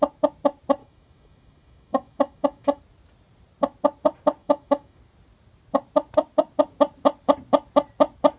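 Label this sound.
chicken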